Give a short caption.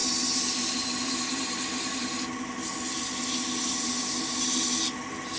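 A folded paper pad held against a maple spindle turning on a wood lathe, rubbing with a steady hiss over the lathe's hum.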